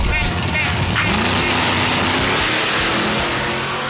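Muscle car accelerating hard away down a drag strip. About a second in, its engine note rises over a loud rush of exhaust, then slowly fades as it pulls away.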